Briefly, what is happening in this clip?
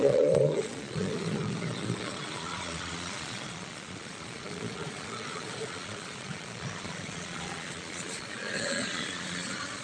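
Street traffic.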